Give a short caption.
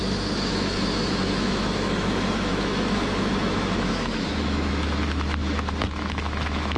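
Tracked feller buncher's diesel engine running steadily under load as its saw head pushes a hinge-cut red oak over.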